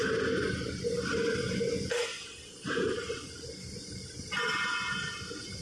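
Metal plates clanking as they are handled at a hole-making machine: a sharp clank about two seconds in and a louder, briefly ringing clank about four and a half seconds in, over recurring bursts of machine noise.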